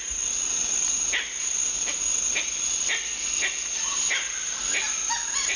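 Forest ambience: a steady high insect drone with a string of short, sharp animal calls, about one every half second or so.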